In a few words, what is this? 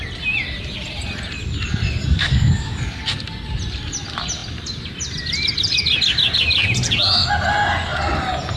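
birds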